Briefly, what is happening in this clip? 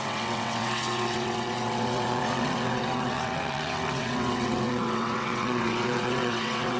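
Lifted mud truck's engine running under load as it churns through a mud pit.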